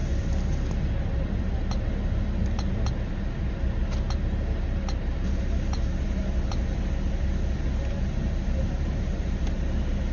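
Steady low rumble of the 2005 Nissan X-Trail's engine idling, with a series of sharp clicks from keys being pressed on a handheld diagnostic scan tool.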